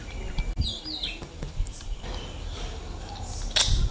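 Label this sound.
bird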